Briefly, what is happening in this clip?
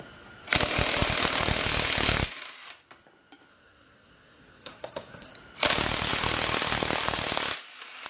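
Cordless impact driver hammering on a rear sprocket mounting nut of a 1973 Honda CL350 hub, in three bursts.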